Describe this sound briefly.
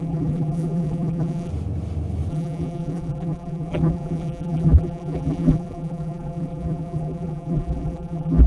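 Steady low rumble heard from inside a closed car while an intermodal freight train of trailers rolls past at a distance.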